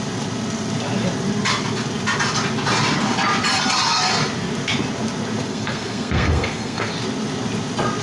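Kitchen clatter: dishes and utensils clinking and knocking, with a heavier low thump about six seconds in, over a steady low hum.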